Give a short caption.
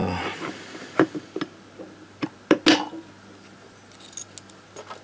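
Metal gearbox parts and tools clinking and knocking against each other and the crankcase as a moped's AM6 engine is reassembled by hand.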